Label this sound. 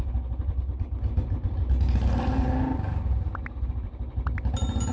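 motorcycle engine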